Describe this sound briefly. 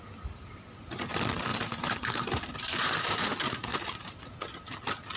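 A bulbul flapping and fluttering its wings in several separate bouts.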